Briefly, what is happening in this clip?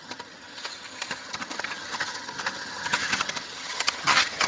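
Skateboard wheels rolling on pavement, with sharp clacks of the board popping and landing.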